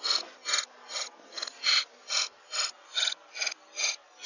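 A hand tool rasping on wood in steady, even back-and-forth strokes, a little over two a second.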